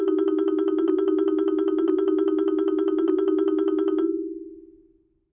Sound effects > Other
Marimba Trill
Recorded and sampled from using LMMS with the Marimba Soft patch from the ILIO Synclavier Percussion + Vol. 2 World and Orchestral CD library.